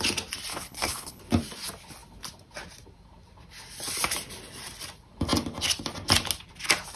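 Polymer banknotes being picked up from stacks and handled on a table: faint crisp rustles and small taps, with a quieter pause about two and a half seconds in before the handling picks up again.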